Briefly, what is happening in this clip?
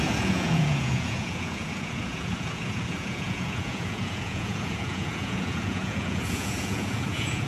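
Diesel truck engines running under load on a steep climb amid traffic.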